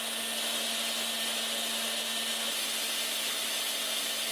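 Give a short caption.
Brother Speedio CNC machining center spindle spinning a small ball end mill at 27,000 rpm while milling a metal workpiece: a steady high-speed whine and cutting hiss.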